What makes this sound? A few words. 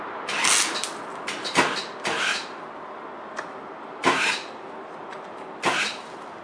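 MIG welder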